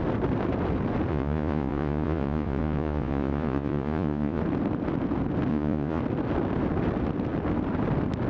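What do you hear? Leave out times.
Steady wind rushing over the microphone of a camera mounted on a moving pickup truck, with the truck's road noise underneath.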